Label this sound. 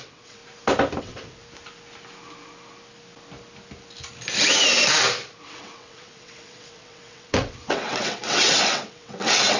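cordless drill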